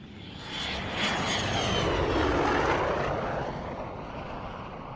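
Aero L-29 Delfin jet trainer passing by, its single turbojet swelling to a loud rushing whine over the first second. The high whine then slowly drops in pitch as the jet goes by and fades away.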